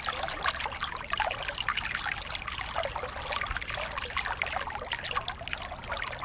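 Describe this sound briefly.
A small mountain stream pouring over rocks into a shallow pool: steady splashing and trickling, dense with small splashes, with no pause or change.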